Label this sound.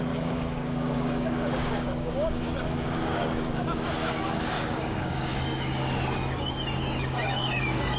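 shouting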